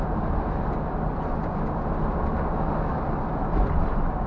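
Steady low drone of a Scania bus cruising at highway speed, engine and road noise heard from inside the driver's cab.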